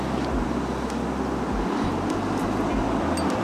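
Steady low rumble of distant road traffic, with a few faint light ticks over it.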